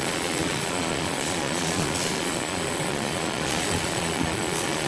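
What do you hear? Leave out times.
Hunter Model 2404 automatic cup filling and heat-sealing machine running: a steady mechanical noise under a faint steady high whine.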